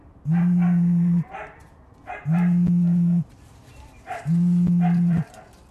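Mobile phone ringing with a low, steady buzzing tone. Each buzz lasts about a second and repeats every two seconds, four times.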